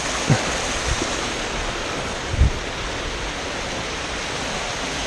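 Steady rush of a mountain stream cascading over rocks in a small waterfall below, with a few faint low knocks.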